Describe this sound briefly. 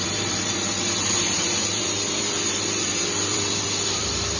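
Wood-Mizer LT70 band sawmill running: its engine and band blade give a steady hum and hiss.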